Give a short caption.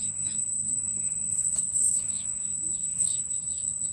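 Rural outdoor ambience: a steady high-pitched insect drone, like a cricket or cicada, with scattered short bird chirps and rustles over a low steady hum.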